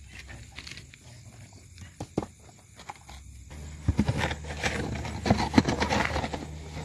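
Crunching and scuffing on loose gravel, a string of irregular clicks that grows busier about three and a half seconds in. At the same point a steady low hum starts.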